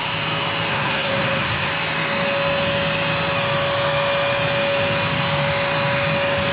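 BISSELL CrossWave wet/dry vacuum running steadily with a motor whine and hum while its brush roll picks up dry cereal and spilled milk. Near the end it is switched off and the motor winds down, falling in pitch.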